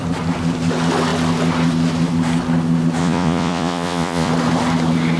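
A steady low motor drone that grows stronger about half a second in, over the hiss of small waves and wind at the shoreline.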